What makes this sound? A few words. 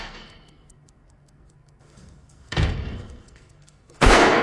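gunshot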